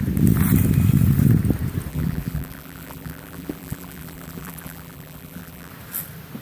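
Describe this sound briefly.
A horse's hoofbeats on soft arena dirt as it moves from a walk into a lope.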